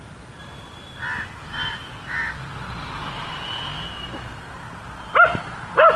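Animal calls: three faint short calls, then two loud short calls about two-thirds of a second apart near the end.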